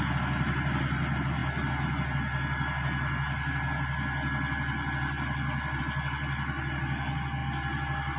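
Motor grader's diesel engine running steadily with a low hum as the machine moves slowly, spreading a crushed-stone aggregate base with its blade.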